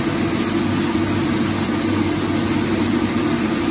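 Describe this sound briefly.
Steady machine hum: a constant low drone with a hiss over it, unchanging throughout.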